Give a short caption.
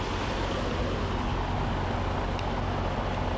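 Semi-truck diesel engine running at low speed with a steady low hum during a slow backing manoeuvre, with a few faint sharp ticks.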